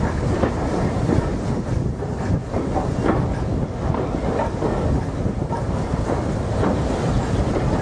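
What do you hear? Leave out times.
Steam locomotive and tender running on the rails, heard from the footplate: a steady rumble with the clickety-clack of wheels over rail joints as the train drifts down the grade into the station.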